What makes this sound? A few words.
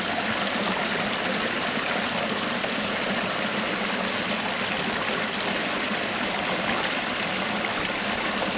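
creek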